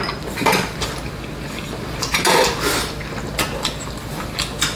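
Chopsticks clinking and tapping against ceramic bowls and stainless steel pots while eating: a handful of scattered clinks, with a louder one about two and a half seconds in.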